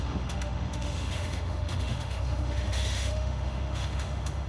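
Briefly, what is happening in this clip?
Wheelchair rolling in through a doorway.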